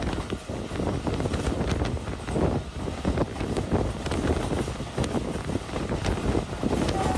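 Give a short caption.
Train running at speed, wheels rattling and clattering on the rails, with heavy wind buffeting the microphone.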